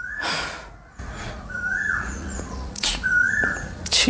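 Whimpering: four short high-pitched whines, each rising and then dropping, with brief breathy sounds between them.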